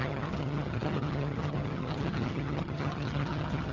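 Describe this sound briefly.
Busy indoor shopping-mall concourse ambience: a steady wash of crowd noise and footsteps, with no single clear source standing out.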